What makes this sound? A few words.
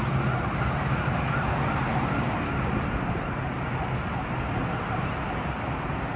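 fire engine siren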